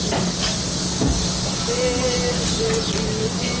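Steady hiss over a low hum, with faint wavering voices about halfway through.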